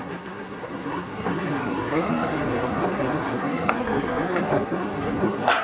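Cog railway train on the Zugspitze line running along its track, a steady running noise heard from inside the carriage.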